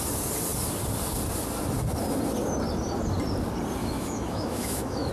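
Outdoor ambience: a steady low rumble of wind on the microphone, with small birds giving many short, high chirps from about halfway through.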